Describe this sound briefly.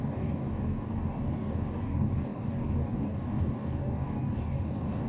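On-board sound of a 2011 NABI 416.15 transit bus powered by a Cummins ISL9 inline-six diesel with a ZF Ecolife six-speed automatic, running with steady engine and road noise.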